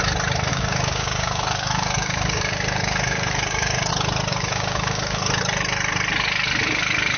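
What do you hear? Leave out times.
Motorboat engine running steadily, with the rush of water along the hull.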